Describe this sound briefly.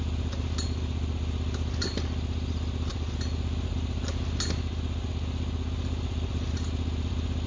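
Zero-turn mower's engine idling steadily.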